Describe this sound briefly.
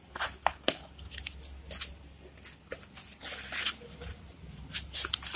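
Paper flaps and folded paper cards rustling and crinkling as they are lifted, opened and handled, in short irregular scratchy rustles.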